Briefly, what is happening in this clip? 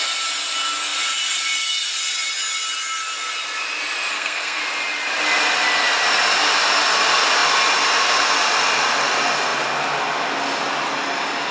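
Freight train passing close by.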